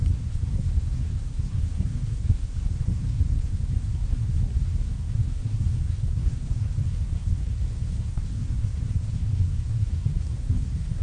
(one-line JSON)
{"title": "Nesbister böd, Whiteness, Shetland, UK - The low drone of the stove inside the böd", "date": "2013-08-05 21:24:00", "description": "The böd at Nesbister is in a truly beautiful situation, a fifteen minute walk from where you can dump a car, perched at the edge of the water, at the end of a small, rocky peninsula. There is a chemical toilet and a cold tap there, and it's an old fishing hut. No electricity. People who have stayed there in the past have adorned the ledge of the small window with great beach finds; bones, shells, pretty stones, pieces of glass worn smooth by the sea, and driftwood. There is a small stove which you can burn peat in, and I set the fire up in this before heading down the bay to collect more driftwood kindling for the next person to stay after me. I set up EDIROL R-09 to document the wonderful low drone of a small peat-burning stove in an off-grid cottage with thick stone walls, thinking that this kind of domestic soundscape would have been the background for many nights of knitting in Shetland in the past.", "latitude": "60.19", "longitude": "-1.29", "altitude": "76", "timezone": "Europe/London"}